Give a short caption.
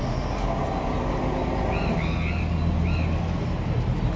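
Low, steady engine hum of street traffic.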